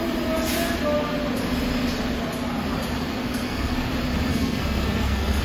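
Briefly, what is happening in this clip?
Volvo garbage truck with a Mazzocchia rear-loader body, its engine and hydraulic packer running with a steady hum and low rumble.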